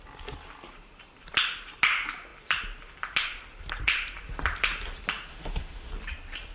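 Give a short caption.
Wet smacking, sucking and chewing mouth sounds from a puppy and a baby macaque, in bursts of quick clicks with pauses between.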